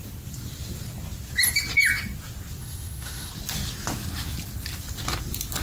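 Four-and-a-half-week-old Airedale Terrier puppies playing: two short, high squeals about two seconds in, then faint scattered clicks and scuffles as they tussle.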